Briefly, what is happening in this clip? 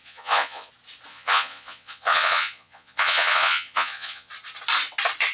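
Hand tools and pieces of wood being handled while fitting skirting board: irregular sharp clicks, taps and clatter.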